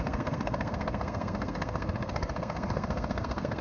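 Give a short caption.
Boat engine running.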